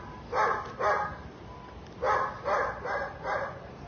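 A dog barking in two runs: three barks about half a second apart, a pause of about a second, then four more.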